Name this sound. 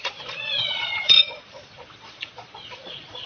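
animal call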